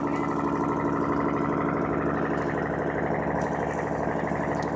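Fishing boat's engine running steadily, an even drone that holds unchanged throughout.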